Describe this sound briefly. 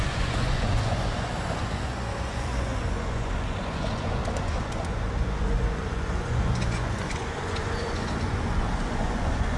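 City street ambience: traffic.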